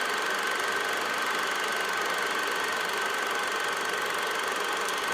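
Steady mechanical whirring with a constant high whine, starting abruptly and running evenly.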